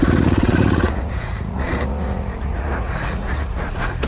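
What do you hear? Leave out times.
Dirt bike engine ridden over rough trail, its revs rising and falling quickly as the throttle is worked.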